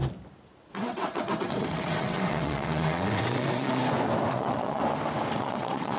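A car door shuts with a single thump. About a second later a BMW saloon's engine starts and the car pulls away over gravel, the engine revving up as it accelerates and the tyres crunching on the stones, then slowly fading as it drives off.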